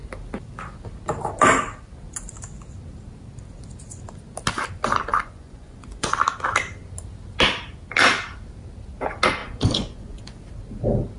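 Small plastic containers handled and their snap-on lids pulled off: a series of sharp plastic clicks and short knocks in irregular clusters, the loudest about one and a half seconds in.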